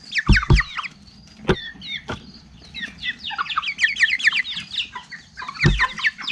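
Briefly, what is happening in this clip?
A flock of chickens clucking and calling, with many short calls and frequent sharp taps and knocks among them.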